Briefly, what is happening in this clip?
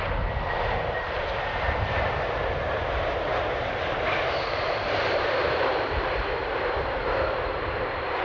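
Airbus A321neo airliner landing. First a low rumble of wind and distant engine.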